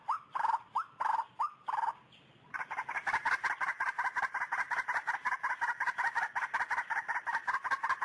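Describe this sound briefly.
White-breasted waterhens (ruak-ruak) calling: a loud, fast run of repeated notes. A few spaced calls come first.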